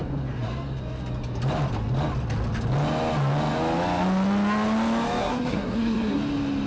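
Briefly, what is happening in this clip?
BMW rally car's engine heard from inside the cabin at stage pace, revving up through the gears with quick upshifts that each drop the pitch sharply.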